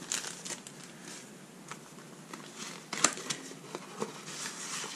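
Thin cardboard box being handled and opened by hand, with card and paper rustling and sliding and a few light taps and clicks. The sharpest click comes about three seconds in.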